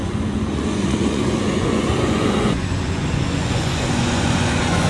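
Engine running steadily at idle, a continuous low droning hum with a faint held tone that shifts slightly about three seconds in.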